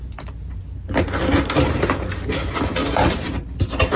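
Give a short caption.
Hands handling a cardboard gift box and its string tie.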